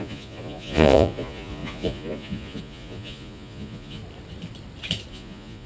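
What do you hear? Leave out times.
Sheet aluminum skin being worked by hand around the curved tail section of a teardrop trailer: irregular knocks and clatter.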